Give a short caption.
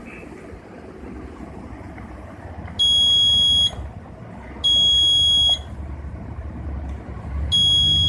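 Panic buzzer of a model anti-sleep car alarm beeping.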